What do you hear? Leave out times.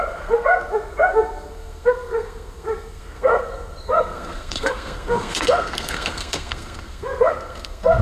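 Hunting dogs barking at a wild boar in strings of short, fairly high barks, in bouts of several barks with brief pauses.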